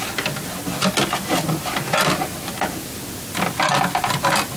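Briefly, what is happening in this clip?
Handling noise: scattered clicks, taps and knocks. A few come early.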